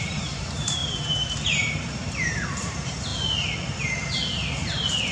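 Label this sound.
animal calls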